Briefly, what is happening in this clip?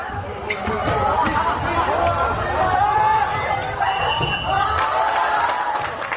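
Basketball game sounds in a reverberant sports hall: a basketball bouncing on the hardwood court as it is dribbled, under the voices of players and spectators calling out. Two brief high squeaks or whistles are heard.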